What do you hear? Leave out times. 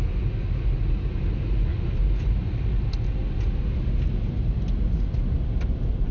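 Automatic car wash heard from inside the car: a steady rumble and rush of machinery.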